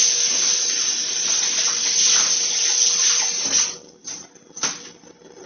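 Kitchen tap running into the sink with a steady hiss of water, shut off about three and a half seconds in, followed by a few light knocks.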